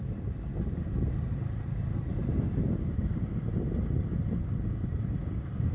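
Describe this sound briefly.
Wind buffeting the microphone on a moving motorcycle, with the motorcycle's engine and road noise running beneath it in a steady, gusty rumble.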